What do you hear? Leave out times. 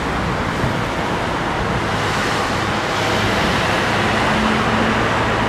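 City street traffic.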